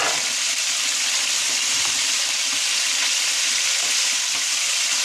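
Pieces of salt cod frying in extra virgin olive oil in a pan, giving a steady sizzle, with one short click about a third of half a second in.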